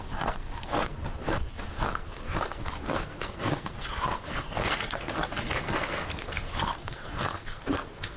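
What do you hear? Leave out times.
Mouth-close crunching and chewing of crushed ice, a rapid, irregular run of sharp crunches as it is bitten and chewed.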